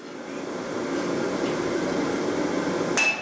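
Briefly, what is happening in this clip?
Hand hammer striking the red-hot iron tang of a cleaver on an anvil as it is reforged.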